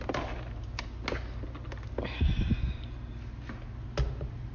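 Plastic clicks and knocks of a food processor's lid and bowl being handled and fitted together, with a short rustle and thudding about halfway through, over a steady low hum.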